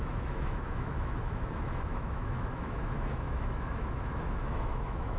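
Cabin noise inside a Jeep Wrangler JK hardtop at highway speed: a steady low rumble of tyre, road and wind noise with the engine under it, heard through headliners and floor sound deadening. The owner picks out only a light-bar whistle and a little air leaking past a roof seal.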